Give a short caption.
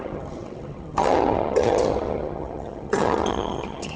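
Soft tennis rally.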